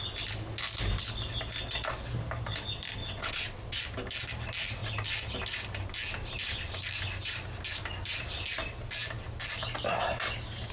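Ratchet wrench clicking in an even rhythm, about three clicks a second, as a bolt is backed out of the generator's alternator end cover. The clicking stops about nine and a half seconds in, followed by a short rattle.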